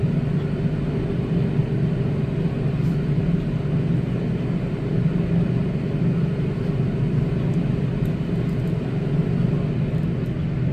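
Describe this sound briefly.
A steady low machine hum, like a room fan or air conditioner running, with a few faint clicks.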